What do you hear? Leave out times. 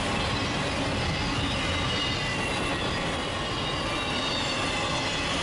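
Double-stack intermodal freight train's container well cars rolling past: a steady, loud rolling noise of steel wheels on rail, with faint high wheel squeal that slowly falls in pitch.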